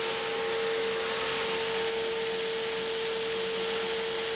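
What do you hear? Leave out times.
Tractor-PTO-driven mill grinding wet maize grain, running steadily under load with a constant high whine over the drone of the tractor engine.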